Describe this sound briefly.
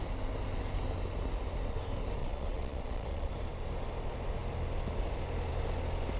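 Motorcycle engine running steadily at road speed, heard from on the moving bike.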